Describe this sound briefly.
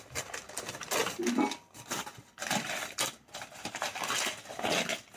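Wrapping paper rustling and crinkling in irregular bursts as it is pulled off a clay pot.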